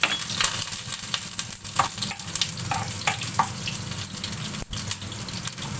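Garlic sizzling in hot oil in a non-stick frying pan, with a metal spoon clicking and scraping against the pan as it is stirred.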